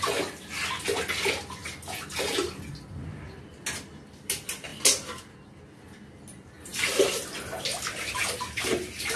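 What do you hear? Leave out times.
Tap water running and splashing into a basin while an air conditioner's mesh filter and plastic parts are rinsed and rubbed by hand under it, with scattered splashes and light knocks.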